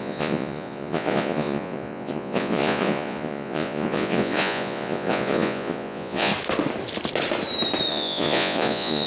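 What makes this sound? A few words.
fireworks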